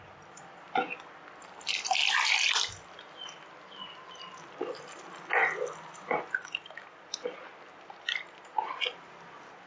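Ladle stirring thick sambar in a steel pot: scattered wet squelches and drips, a longer sloshing stretch about two seconds in, and a sharp knock about five and a half seconds in.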